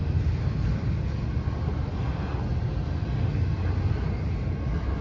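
Intermodal freight train rolling past, a steady low rumble.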